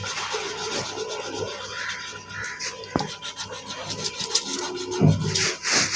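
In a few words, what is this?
colouring on paper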